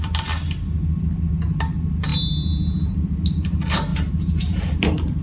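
Scattered light metallic clinks and taps as steel spring pins are worked out of a rotary lobe pump's flange ring and set down. One clear ringing clink comes about two seconds in. A steady low hum runs underneath.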